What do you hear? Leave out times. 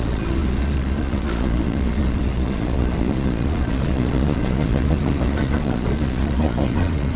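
Intermodal freight cars carrying double-stacked containers and trailers rolling steadily past: a continuous low rumble of steel wheels on the rails, with rattling and faint clicks.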